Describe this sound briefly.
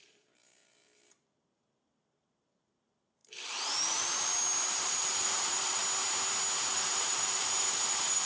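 Corded electric drill boring a 3/4-inch hole through the bottom of a thin plastic pail.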